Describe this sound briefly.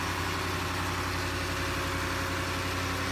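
Diesel truck engine idling steadily, with an even low drone.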